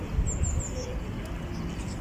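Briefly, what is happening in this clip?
Small birds chirping in short high calls, some in quick runs of three or four notes, scattered through a low background rumble of park ambience, with faint distant voices.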